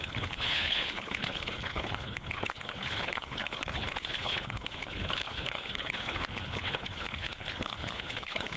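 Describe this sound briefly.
Mountain bike rolling fast downhill over a loose stony trail: a steady, dense crackle and rattle of tyres over gravel and rocks, with the bike and camera mount shaking.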